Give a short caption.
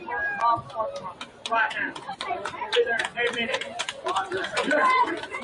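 Indistinct voices of people talking nearby, as in spectators chatting.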